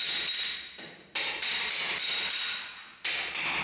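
Rapid hammering on a metal electrical switch box set in a wall, chipping hardened plaster and cement out of it, the box ringing under the blows. The strikes pause briefly twice.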